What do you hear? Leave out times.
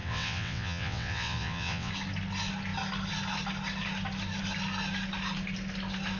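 Kitchen work over a low steady hum.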